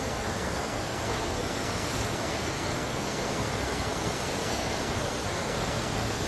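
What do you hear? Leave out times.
Steady rush of water pumped in a thin sheet up the ride surface of a FlowRider sheet-wave machine.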